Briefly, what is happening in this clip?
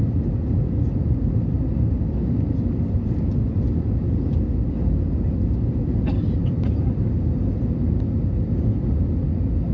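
Airbus A320 airliner in flight: a steady, unchanging low rumble of engines and airflow with a faint steady hum.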